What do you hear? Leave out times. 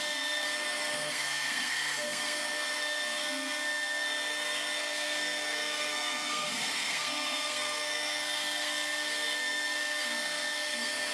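ShopBot Desktop CNC router's spindle running steadily with a high whine over the rushing of its dust collection while it cuts reeds into a walnut table leg turned in a rotary indexing head.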